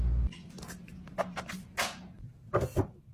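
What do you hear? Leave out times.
A hand handling a leather handbag with a gold metal clasp: a string of sharp clicks and taps from the clasp and flap, about ten in all.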